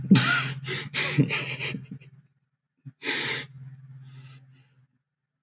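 A man laughing in breathy bursts with his mouth closed: a quick string of huffs over a low hum in the first two seconds, then one more burst a little after three seconds in.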